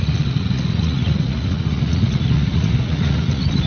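Gatra rice combine harvester's engine running at a distance, a steady low rumble. Short high chirps repeat a few times a second over it.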